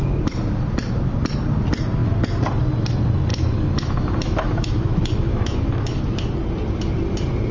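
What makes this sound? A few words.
hammer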